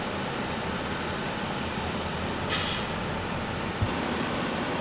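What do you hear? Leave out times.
Engines running with a steady drone.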